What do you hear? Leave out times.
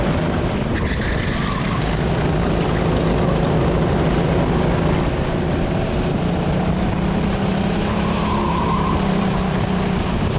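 A racing engine running hard through a practice lap, its revs repeatedly dropping and climbing again, under a steady rush of wind and road noise. Several short, higher-pitched squeals cut in at intervals.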